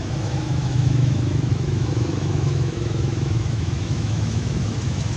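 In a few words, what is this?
background noise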